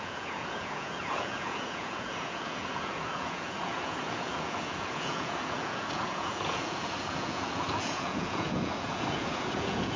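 Class 455 electric multiple unit drawing into the platform and slowing, its wheel and running rumble growing louder toward the end. A wavering, siren-like wail sounds underneath.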